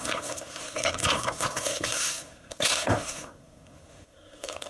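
Wrapping tissue paper crinkling and rustling as it is pulled open by hand. A single sharp knock comes about three seconds in.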